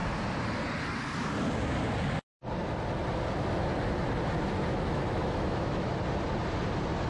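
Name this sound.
jet engine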